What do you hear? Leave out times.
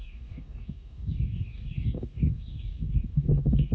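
Small birds chirping and trilling throughout.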